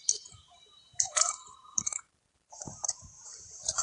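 Long-tailed macaque chewing a small piece of hand-held food: irregular sharp crunching clicks over a steady high hiss. The sound drops out completely for about half a second in the middle.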